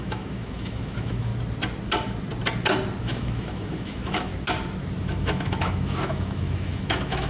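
Scattered light, irregular clicks and ticks of a metal palette knife tip working under loose brass marquetry elements, against near quiet; the three sharpest clicks fall about two, three and nearly four and a half seconds in.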